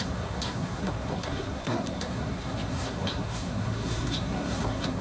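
Steady low rumble of market background noise with scattered light clicks, and one sharp knock about one and a half seconds in as something is set down on the steel counter.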